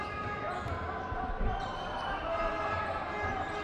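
A basketball being dribbled on a hardwood court in a large indoor hall, over a steady din from the hall.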